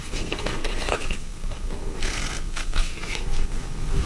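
Scissors snipping short slits into the edge of a thin cardboard circle: a series of quick, crisp cuts with brief pauses between them.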